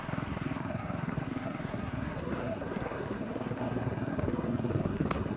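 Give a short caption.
Small motorcycle engine running steadily while riding, its pitch wavering slightly as the speed changes.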